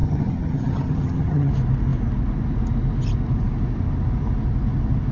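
Steady low road and engine rumble inside a moving car's cabin as it drives along a street.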